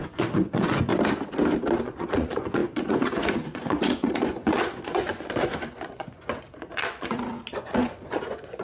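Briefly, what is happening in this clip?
Utility knife cutting through a plastic gallon milk jug.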